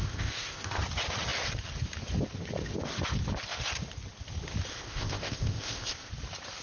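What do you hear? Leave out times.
Skis scraping and hissing over snow during a downhill run, with wind buffeting the microphone, swelling louder in several turns.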